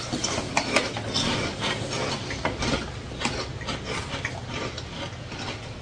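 Several people chewing crunchy Turtle Chips, churro-flavoured corn chips: a run of irregular crisp crunches that thin out a little toward the end.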